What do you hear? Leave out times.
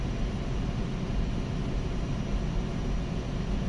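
Steady drone of running machinery with a few faint steady tones in it, unchanging throughout.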